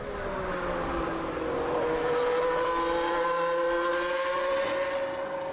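Mercedes-AMG Formula 1 car's turbocharged V6 hybrid engine at high revs as the car drives by. Its note climbs over the first second, then holds steady and loud before easing slightly near the end.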